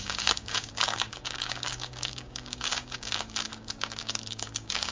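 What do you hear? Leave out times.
Shiny foil blind bag crinkling and crackling as it is handled and torn open by hand, in many small rapid crackles.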